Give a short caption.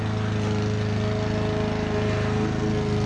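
Honda HRU216D self-propelled lawn mower's four-stroke engine running steadily while mowing, growing louder as the mower comes closer.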